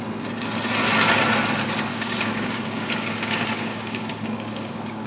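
Wood pellets poured from a bag into a pellet grill's hopper, a rattling hiss that is loudest about half a second in, over the steady hum of the grill running as it preheats.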